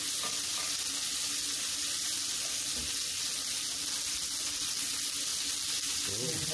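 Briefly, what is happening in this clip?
Steady sizzling hiss of food frying in a pan, over a low steady hum, with a few faint clicks.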